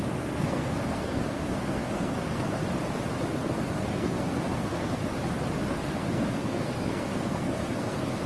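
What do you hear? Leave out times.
Small woodland waterfall on a stream swollen by heavy rain, muddy water pouring over a rock ledge and splashing steadily and loudly.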